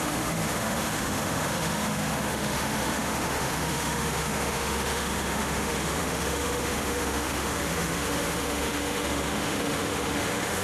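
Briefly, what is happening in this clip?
Kubota DC-70 combine harvester's diesel engine running steadily as the machine crawls on its rubber tracks over steel loading ramps.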